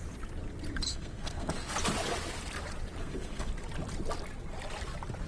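Water splashing as a hooked bull redfish thrashes at the surface, over a steady low rumble of wind on the microphone, with the splashing strongest about one and a half seconds in.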